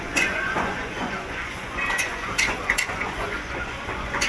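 Metal ladle and tongs clinking and scraping against an iron karahi (wok) as lamb karahi is stirred over a wood fire. The clinks are sharp and irregular, about six in all, over a steady background rumble.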